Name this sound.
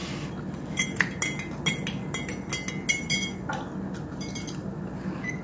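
spoon and mug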